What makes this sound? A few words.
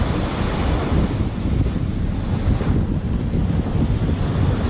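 ocean waves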